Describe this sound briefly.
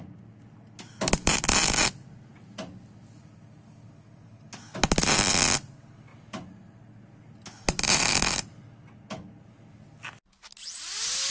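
Four short, loud bursts of harsh tool noise.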